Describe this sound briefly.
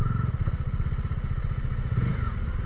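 Motorcycle engine running while riding.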